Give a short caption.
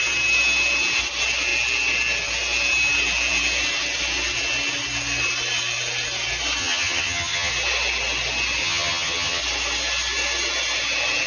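Electric car-paint polisher (buffer) running steadily at speed setting 4.5 while polishing paint, a constant high whine over a lower hum that strengthens and fades as the pad works the panel.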